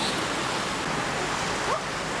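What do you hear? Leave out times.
A steady rushing hiss, like running water or rain.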